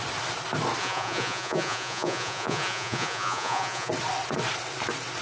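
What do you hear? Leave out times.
Chicken pieces sizzling as they are sautéed in a pan, with a steady frying hiss.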